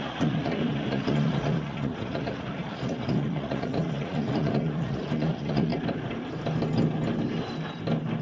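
Firecrackers and fireworks going off all over a city, a continuous dense crackle of many overlapping pops and bangs, over a steady low hum.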